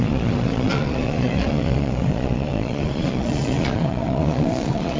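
TTC Bloor–Danforth line subway train pulling into the station alongside the platform, a steady rumble of wheels on rail.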